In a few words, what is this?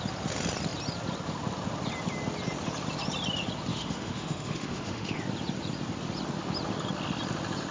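bird chirps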